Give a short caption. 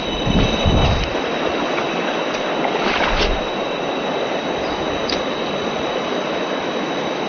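Steady rushing of river rapids.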